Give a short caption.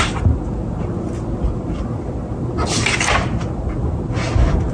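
Paper handling: book and magazine pages being turned and rustled, and sticky-note tabs peeled off and pressed onto a page. It comes as scattered short, crisp rustles with a few sharper ones.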